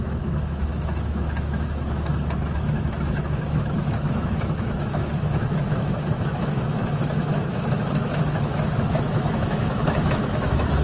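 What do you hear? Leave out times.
Rice combine harvester's engine running steadily while it cuts through the paddy, growing steadily louder as the machine comes closer.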